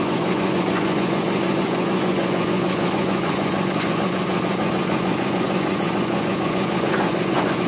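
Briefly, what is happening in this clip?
A hand-built four-cylinder model vacuum engine (flame-sucker), fired by alcohol burners, running steadily.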